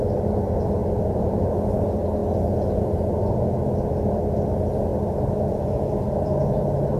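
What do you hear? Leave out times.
Industrial plant equipment giving off a steady, engine-like roar with several steady humming tones in it, which the uploader takes for failing equipment.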